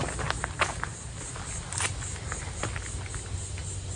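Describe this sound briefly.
Steady, high, pulsing chorus of insects.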